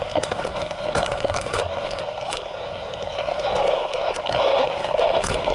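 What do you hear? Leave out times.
Light static from a vintage AM/FM cassette-recorder radio.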